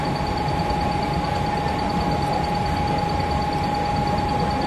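Steady, loud railway-platform din: a continuous rumble with a constant high whine over it.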